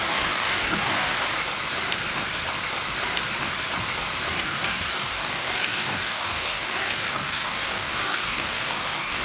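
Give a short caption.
Steady hiss of splashing falling water, such as a garden fountain or water wall.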